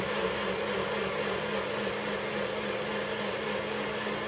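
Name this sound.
blender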